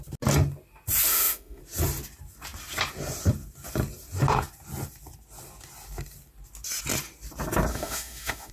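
Paper being handled on a desk: a run of short rustles, scrapes and taps of sheets, with a longer half-second rustle about a second in and a sharp tap near the middle.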